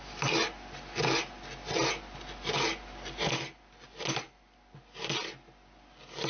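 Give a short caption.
Knife slicing an onion into half-rings on a cutting board.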